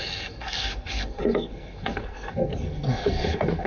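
Handling noise at a tractor's rusty steel dash panel: rustling and rubbing in the first second, then scattered light clicks and knocks as hands work at the panel.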